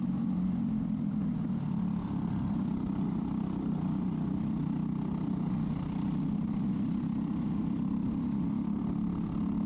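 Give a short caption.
Briggs & Stratton LO206 single-cylinder four-stroke kart engine running at race speed, heard from on board the kart.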